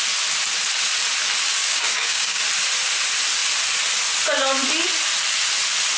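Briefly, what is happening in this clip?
Diced pumpkin frying in hot oil in a kadhai, a steady sizzle.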